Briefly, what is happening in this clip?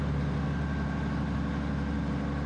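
Diesel engine of a Japanese-built THN-type railcar working as the train pulls away, heard from inside the passenger car.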